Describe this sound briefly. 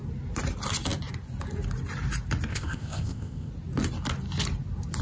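Large tarot cards being handled and flipped one at a time.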